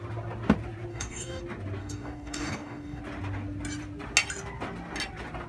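A metal fork clinking and scraping on plates of noodles during eating, with two sharp clinks, about half a second in and a little past halfway (the louder), and softer scrapes and chewing sounds between.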